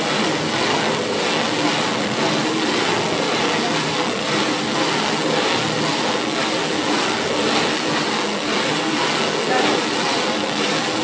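Box stretch-film wrapping machine running, its rotating table and rollers turning the carton as it is wrapped, making a steady, even machine noise.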